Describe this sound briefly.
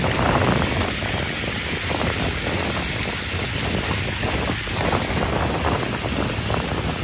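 Downtown street traffic with vehicles passing.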